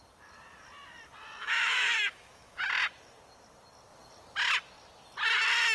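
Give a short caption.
Large parrot squawking: about eight separate harsh calls with pauses between.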